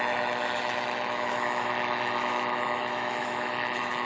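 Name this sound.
paramotor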